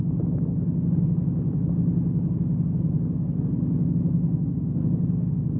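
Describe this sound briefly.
Motor boat's engine running steadily under way, a low even drone with a steady hum.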